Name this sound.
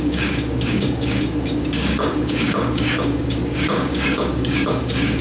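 knife scraping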